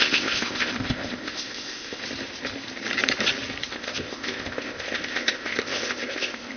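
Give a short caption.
KingSong KS-18XL electric unicycle rolling along a dirt and gravel trail: steady crackling and crunching of the tyre over small stones, with a steady low hum underneath.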